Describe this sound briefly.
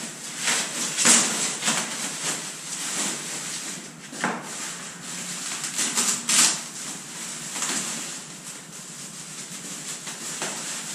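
Clear plastic protective wrapping crinkling and rustling as it is handled and pulled off a bicycle frame, in many short crackles.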